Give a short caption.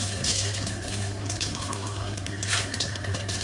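The crisp sesame-seed crust of a baked simit crackling as hands tear the ring apart, in scattered bursts over a steady low hum.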